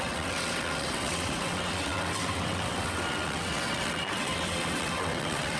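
CNC band saw running with its dust extraction: a steady machine hum with a low drone throughout. There is one sharp click a little over one and a half seconds in, and brief rasping sounds around three and a half and four and a half seconds in.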